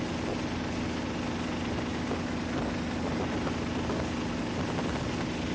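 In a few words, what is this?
mud motor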